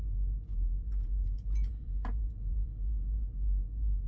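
A steady low rumble, with a few short clinks of a utensil against a small cooker pot as boiled dumplings are scooped out.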